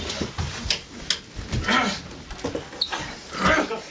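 Short non-word human vocal sounds, whimpers and gasps, mixed with scattered knocks and scuffles from people moving and struggling in a small room.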